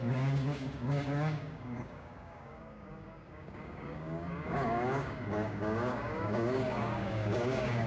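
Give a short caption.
Motorcycle engine revving hard, its pitch rising and falling again and again as the throttle is worked.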